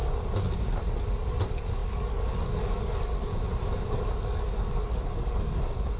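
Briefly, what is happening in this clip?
Wind rushing over a GoPro microphone and tyre road noise from a road bike at race speed, loud and steady, with a few sharp clicks now and then.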